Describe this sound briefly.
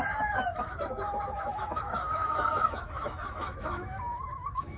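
A gamecock crowing.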